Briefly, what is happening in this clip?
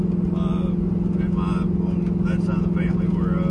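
Inside the cab of a 2003 Hummer H2, its 6.0-litre LS V8 drones steadily at highway cruise.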